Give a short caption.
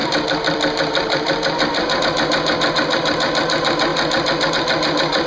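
Domestic sewing machine stitching through layered quilting cotton, its needle pulsing rapidly and speeding up as it starts.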